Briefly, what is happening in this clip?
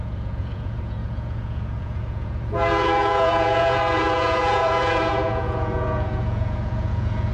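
Canadian Pacific freight train's lead GE ES44AC diesel locomotive sounding its air horn in the grade-crossing pattern, long, long, short, long, as it approaches a crossing. A steady low diesel rumble and rolling train noise run underneath.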